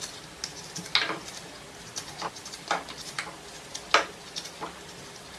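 Hog plums being sliced by hand with a knife, the pieces dropping into a steel mixer jar: scattered soft clicks and taps at an uneven pace, the sharpest about one and four seconds in.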